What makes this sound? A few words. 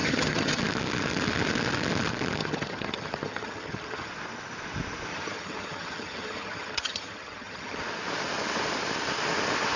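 firework fountain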